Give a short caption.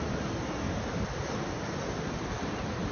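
Ocean surf breaking and washing in foam over rocks at the shoreline, a loud, steady rush of waves.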